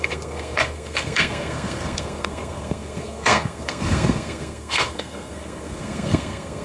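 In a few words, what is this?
food preparation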